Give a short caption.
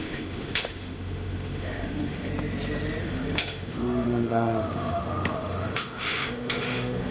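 Stacked slices of roti bakar sizzling in margarine on a hot flat griddle while two metal spatulas press and turn them, with sharp scrapes and clinks of metal against the griddle.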